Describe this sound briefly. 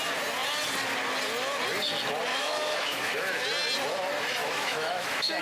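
A pack of two-stroke snocross racing snowmobiles at full race pace, many engines revving up and down over one another as the sleds go round the track.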